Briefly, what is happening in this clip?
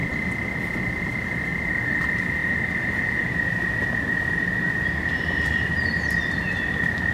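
Steady high-pitched insect trill holding one pitch without a break.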